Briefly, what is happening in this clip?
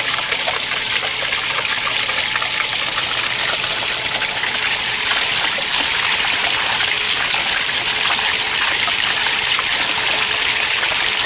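Water trickling and splashing steadily down through the copper cups of a cup-style rain chain.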